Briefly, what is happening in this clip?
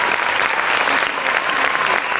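Audience applause breaks out suddenly and keeps up steadily for the whole stretch.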